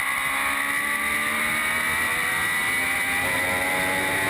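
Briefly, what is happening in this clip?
Triumph Daytona 675's three-cylinder engine at racing speed, picked up close to the exhaust.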